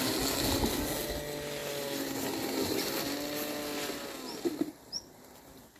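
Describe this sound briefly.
Landxcape 790 robotic lawn mower running through tall weeds: its motor whine rises and falls in pitch as the load changes.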